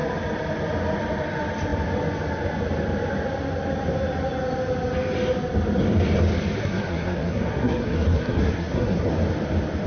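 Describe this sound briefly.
Vancouver SkyTrain running on its linear induction motors.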